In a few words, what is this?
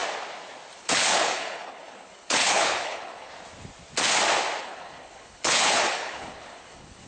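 rifle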